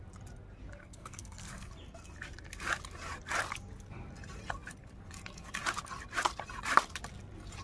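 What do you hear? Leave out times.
A whole katla fish being cut on an upright boti blade: the scaly skin and bone crunch and scrape in several short bursts of cutting strokes as the blade works through behind the head.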